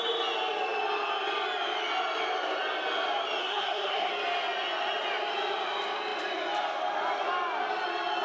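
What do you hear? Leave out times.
Boxing arena crowd shouting and cheering, a loud, dense mass of overlapping voices that runs on without a break.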